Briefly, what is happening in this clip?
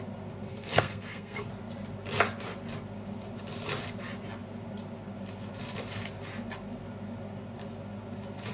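Kitchen knife chopping an onion on a wooden cutting board.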